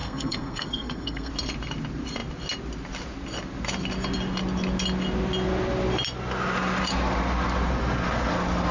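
Metal and plastic parts of a Bosch motorcycle starter motor clicking and clinking in the hands as its end housing is fitted back onto the motor body, with two sharper knocks about two and a half and six seconds in. A low steady hum sits underneath from about three and a half seconds in.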